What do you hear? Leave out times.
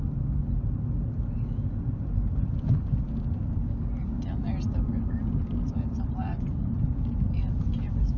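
Car cabin noise while driving: a steady low rumble from the tyres and engine, with scattered small clicks.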